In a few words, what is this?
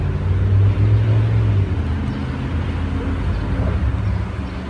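car engine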